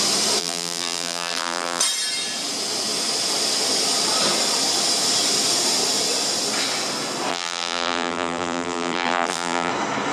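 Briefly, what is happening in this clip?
Automatic circular sawing machine for metal bar running with a steady hiss, with a few short knocks of its loading and feed system.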